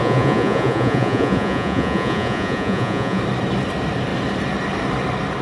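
Northrop Grumman E-2D Hawkeye's twin T56 turboprop engines and propellers running in flight, a steady drone with a thin high whine. It cuts in suddenly and starts to fade near the end.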